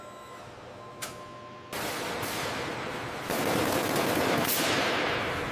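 Automated ring-shaped riveting machine driving rivets along a fuselage seam: a steady hiss starts about two seconds in, and from about halfway a rapid rattle of sharp hammering strikes, roughly ten a second, joins it.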